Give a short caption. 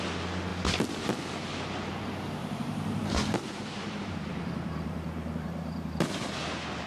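Aerial fireworks display.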